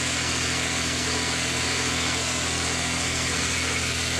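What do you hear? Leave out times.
Diesel tractor engine running steadily under load as it pulls a heavily loaded soil trolley.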